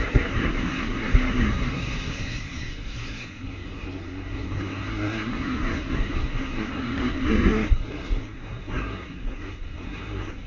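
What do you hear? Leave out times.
Dirt bike engine heard from on board, revving hard and dropping back again and again as the rider accelerates, shifts and backs off along the trail. Sharp knocks are scattered through it.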